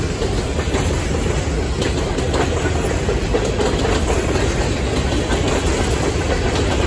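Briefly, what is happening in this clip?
Freight cars (covered hoppers, boxcars and centerbeam flatcars) rolling past on the rails: a steady rumble of steel wheels with clickety-clack over the rail joints.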